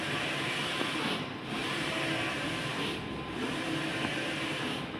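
Large-format flex printer with Konica 512i print heads running a print job: a steady mechanical whirr and hiss as the head carriage sweeps across the media, dipping briefly three times as the carriage reverses at the end of each pass.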